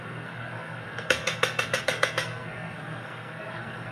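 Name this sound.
kitchen utensils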